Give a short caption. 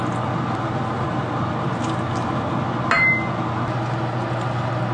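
Ginger and garlic sizzling and being stirred in hot oil in a pot.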